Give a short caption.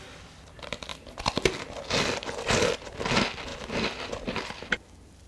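Crisp, flaky crust of a freshly baked garlic scone crackling and crumbling as fingers squeeze and tear it open.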